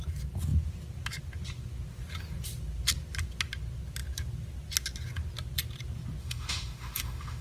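Scattered light clicks and taps from Ruger American pistol parts being handled and fitted by hand, during work on the takedown lever.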